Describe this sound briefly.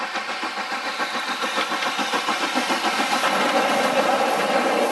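Two-cylinder steam locomotive, SR N15 'King Arthur' class 30777 Sir Lamiel, working a passenger train with a fast, regular chuffing exhaust beat. The beat grows steadily louder as the engine approaches and draws level.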